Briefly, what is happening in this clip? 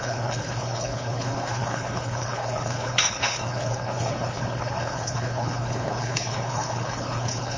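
Metal ladle scraping and clinking against a stainless steel cooking pot while a thick beef and vegetable stew is stirred, with scattered sharper knocks of metal on metal over a steady low hum.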